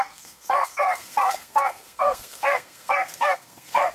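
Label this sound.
dog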